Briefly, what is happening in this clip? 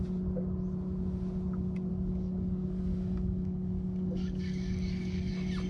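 Steady low hum of a bass boat's electric trolling motor, holding one pitch throughout, with faint scattered clicks and a few short swishes.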